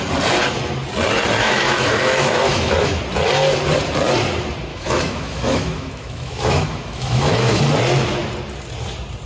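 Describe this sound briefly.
Monster trucks' supercharged V8 engines revving hard.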